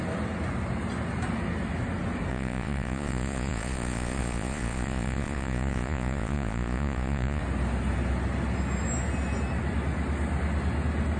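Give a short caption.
MARC commuter train behind an MP36PH-3C diesel locomotive, rolling slowly past: a steady diesel drone and the rumble of the passing bilevel coaches.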